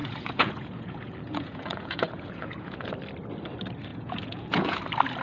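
Sea water sloshing and splashing as a hand-held push net on a wooden pole frame is worked through it, with scattered sharp knocks and clicks.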